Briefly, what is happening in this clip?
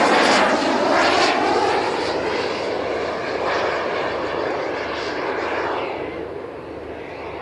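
Jet turbine of a radio-controlled model F-104 Starfighter flying past.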